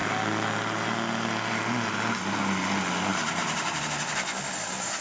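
Altered stock semi truck's diesel engine running hard under load, pulling a weight sled. A high whistle rides over it and drops in pitch about four seconds in.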